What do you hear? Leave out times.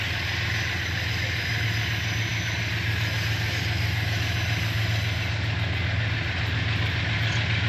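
Approaching freight train hauled by GE U20C diesel-electric locomotives.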